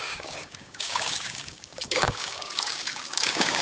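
Stream water splashing as a freshly hooked trout is fought in close, with a sharp thump a little past halfway.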